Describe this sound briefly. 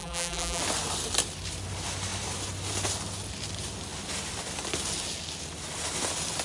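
Dry dead grass and leaves rustling and crackling as gloved hands pull them up.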